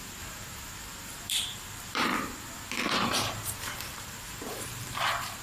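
A small sharp click about one and a half seconds in, then two heavier knocks with a short clatter less than a second apart, and a few softer knocks near the end: a felt-tip marker being capped and put down among other markers, with handling noise.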